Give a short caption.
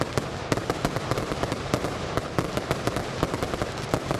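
Fireworks going off in a dense, unbroken barrage.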